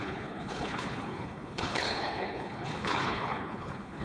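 Squash ball thuds echoing around a squash court: about three sharp knocks, roughly a second apart, each followed by a long ringing echo.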